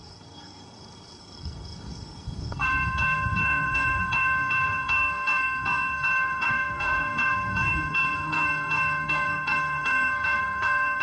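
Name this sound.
crossing bell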